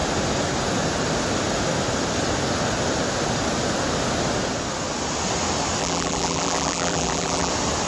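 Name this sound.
rushing noise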